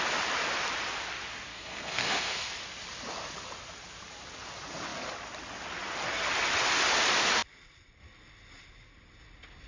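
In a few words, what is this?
ocean waves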